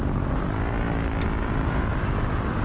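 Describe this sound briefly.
Steady road traffic noise.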